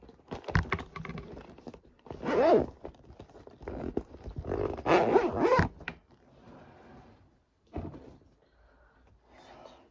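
Clear vinyl toiletry bag being handled: the stiff plastic crinkles and rustles in a few loud bursts, with a short knock later on.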